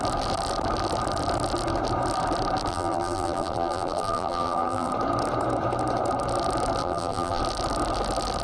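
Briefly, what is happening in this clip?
Yamaha XJ6's inline-four engine running at steady revs under way, heard from on the bike, with wind and road noise.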